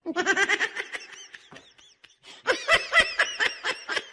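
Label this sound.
laughter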